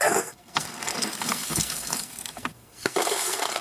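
Dry dog kibble rattling and clattering against a stainless steel bowl as it is handled, in a few noisy spells.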